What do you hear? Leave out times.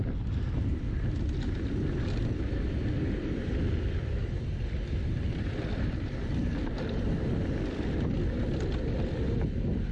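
Wind rushing over the camera microphone and knobby tyres rolling over a dirt trail as a mountain bike descends at speed, a steady loud rush with a few brief knocks from bumps.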